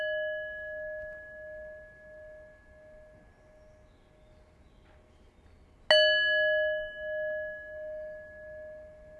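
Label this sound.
bell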